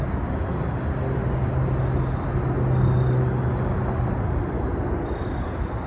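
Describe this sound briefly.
Steady road traffic noise from cars.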